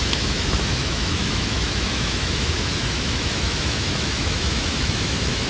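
Steady rush of falling water from Tad Yeuang waterfall, an even, unbroken noise with a strong low rumble.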